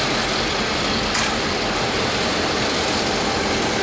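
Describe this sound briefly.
A lashup of EMD-engined Victorian diesel locomotives (S, T and B class, two-stroke 567 series engines) pulling a container train out under power as the units pass close by one after another. A loud, steady engine drone.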